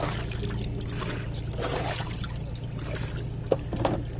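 Water splashing and trickling in a boat's flooded live well full of freshly caught catfish, over a steady low hum. There is one sharp click about three and a half seconds in.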